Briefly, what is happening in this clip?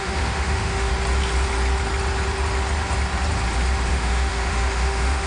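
Toyota 4A-GE 20-valve "Silvertop" twin-cam four-cylinder engine idling steadily while its adjustable cam pulleys are being set, a low rumble with a steady higher tone over it.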